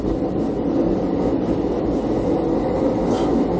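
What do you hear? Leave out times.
The electric railcar ABe 4/4 641 running along street track, heard from its driver's cab: a steady hum of traction motors and rolling wheels. A few sharp clicks come at intervals.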